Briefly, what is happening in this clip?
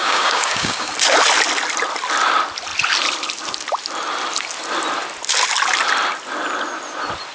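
Water sloshing and dripping as a long stick is worked through a duckweed-covered ditch to pull a shot duck in to the bank.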